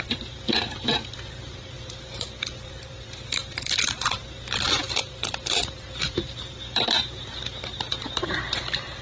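Handling of a cardboard trading-card box and its paper checklist sheet: an irregular string of taps, rustles and scraping slides of card and paper, with the loudest scrape a little after two-thirds of the way through.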